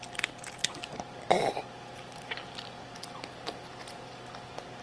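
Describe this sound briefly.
A poodle crunching food close to a microphone.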